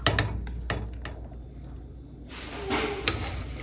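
A metal spoon scooping cooked rice from a steel pot, with a few light clicks and knocks of metal against the pot.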